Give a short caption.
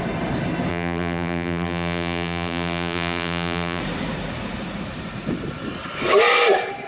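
Steam locomotive and its passenger coaches rolling past, with a steady rumble and clatter from wheels on rails and a hiss of steam joining in later.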